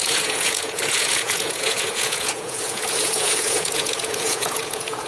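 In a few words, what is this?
rustling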